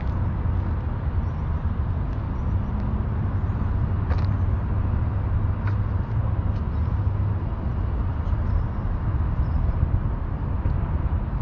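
Outdoor urban ambience: a steady low rumble of distant road traffic, with a few faint clicks.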